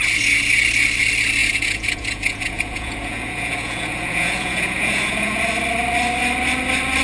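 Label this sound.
aircraft engine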